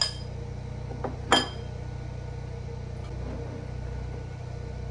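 Two sharp clinks of a metal spoon against a ceramic bowl, about a second and a half apart, the second louder, with a short ringing tail. Under them runs the steady hum of a home backup generator.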